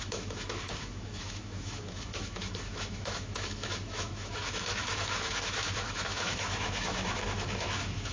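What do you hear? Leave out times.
Shaving brush being worked over a lathered face.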